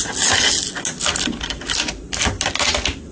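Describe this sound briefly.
Thin clear plastic bags crinkling and rustling as they are handled and pulled open, mixed with irregular small clicks and taps of hard plastic action-figure parts.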